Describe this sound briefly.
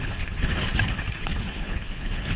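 Wind buffeting the microphone over the tyre noise and rattle of a mountain bike riding a rough grassy, stony singletrack, louder in stretches over rockier ground.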